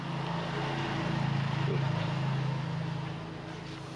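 A motor vehicle passing nearby: a low engine hum that swells to its loudest about two seconds in, then fades away.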